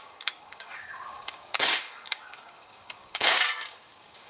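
Crosman C11 CO2 semi-automatic BB pistol fired three times, about a second and a half apart, each shot a sharp pop, with lighter clicks in between.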